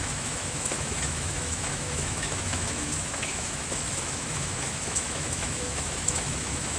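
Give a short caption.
Steady heavy rain falling.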